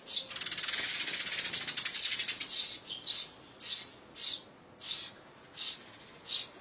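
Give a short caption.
Eurasian tree sparrows chirping at a nest box.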